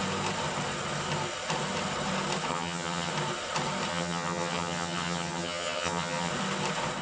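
New Matter MOD-t 3D printer's stepper motors driving the print bed back and forth during its automatic bed calibration, as the head is lowered step by step until it senses the bed. A steady motor hum that breaks off and resumes about every two seconds as the bed changes direction.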